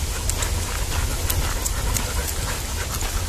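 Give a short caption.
American bulldog panting as it walks on a leash, at an even level.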